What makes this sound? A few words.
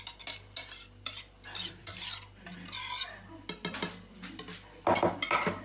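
whisk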